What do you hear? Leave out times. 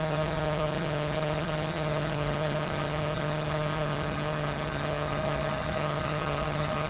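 Moped engine running at a steady, unchanging speed: a loud, even buzz held at one pitch.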